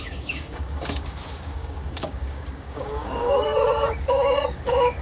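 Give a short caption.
Hens clucking and calling.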